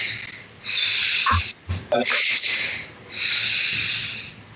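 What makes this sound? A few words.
breathing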